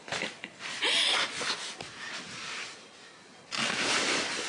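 Clothes rustling as laundry is handled and folded on the floor, with a few light clicks at the start and a short, loud burst of noise about a second in.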